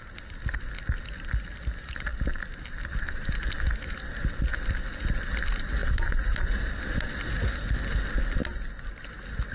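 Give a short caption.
Skis swishing through deep powder snow on a descent, with wind buffeting the microphone.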